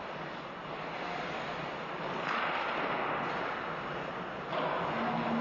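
Ice hockey play in a rink: a steady scraping hiss of skates on the ice, with a sharp clack of a stick or puck about two seconds in, and the hiss growing louder a couple of seconds later.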